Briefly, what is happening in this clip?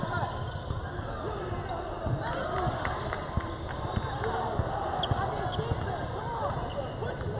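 Basketball dribbled on a hardwood gym court, the bounces mixed with the continuous chatter and calls of players and spectators in a large gym.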